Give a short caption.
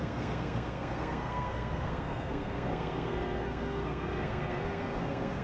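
Steady rumble of motorboat engines on the river.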